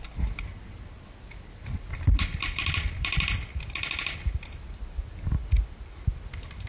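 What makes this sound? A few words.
paintball marker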